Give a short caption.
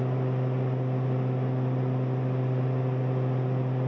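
Steady cruise drone of a Cessna Conquest twin turboprop heard inside the cabin: a strong low propeller hum with a few steady higher tones over engine and air noise.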